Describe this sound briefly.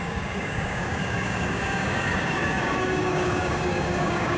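Class 465 Networker electric multiple unit running in along the platform, growing louder as it passes, with a high whine of several steady tones over the rumble of wheels on rail.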